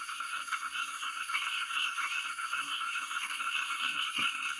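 Dense night chorus of frogs calling continuously, many overlapping pulsing calls.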